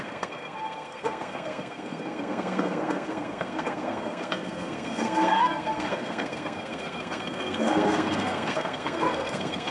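A slow goods train rolling past, its wagon wheels clicking irregularly over the rail joints. A green BR Class 20 diesel locomotive runs behind, propelling the wagons.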